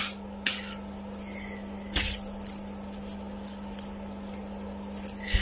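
A steady low hum with a few faint clicks and rustles from gloved hands handling test probes; the loudest rustle comes a little over one and a half seconds in.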